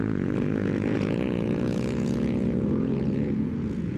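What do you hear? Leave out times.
Racing ATV engines revving hard, their pitch rising and falling as the quads throttle up and ease off, with more than one engine heard at once.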